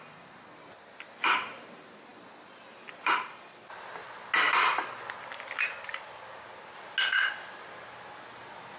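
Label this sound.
dishes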